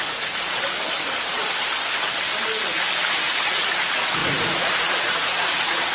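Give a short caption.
Chicken deep-frying in a vat of hot oil: a steady hiss of fierce bubbling.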